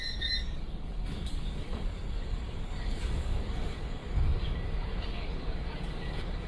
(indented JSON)
{
  "title": "Tainan Station, 台南市東區 - Footsteps",
  "date": "2017-02-18 09:16:00",
  "description": "From the station platform, Footsteps, Through the underground passage, Go to the station exit",
  "latitude": "23.00",
  "longitude": "120.21",
  "altitude": "22",
  "timezone": "GMT+1"
}